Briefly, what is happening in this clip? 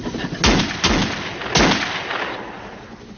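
Gunshots.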